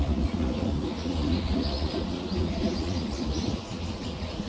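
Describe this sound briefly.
Small birds chirping and twittering continuously over a steady low outdoor rumble.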